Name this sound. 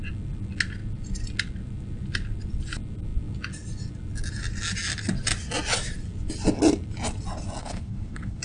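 foam handling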